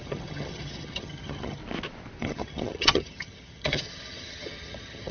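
Car engine and road noise heard from inside the cabin while driving, a steady low rumble with a few sharp clicks, the loudest about two and a half seconds in.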